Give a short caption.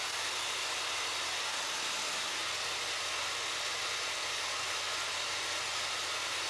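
Truck engine, started by an Arduino remote-start circuit that fires the starter straight away because of a code fault, running loudly and steadily.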